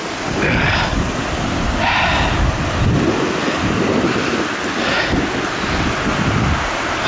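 A few footsteps crunching through dry fallen leaves, spaced a second or more apart, over low wind rumble on the microphone.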